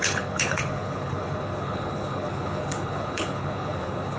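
A few light plastic clicks and taps from handling a Digitek DTR-550LW tripod's pan head, two or three in the first second and two more around three seconds in, over a steady low hum.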